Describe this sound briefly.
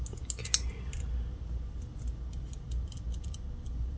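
Small scattered clicks and taps of a Torx T5 screwdriver and tiny screws being handled against a laptop's bottom cover.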